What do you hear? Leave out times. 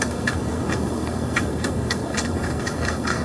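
Light, irregular clicks and ticks of a battery cable's terminal nut being turned by hand onto a mobility-chair battery's negative post.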